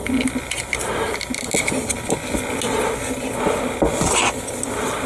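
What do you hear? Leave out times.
Small plastic parts of a 1/72 Airfix model vehicle being handled and pressed together by fingers and tweezers: light scratching and scattered clicks of plastic.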